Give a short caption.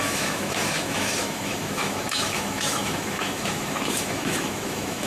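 Eating by hand from a stainless steel plate: a few scattered sharp clicks and smacks.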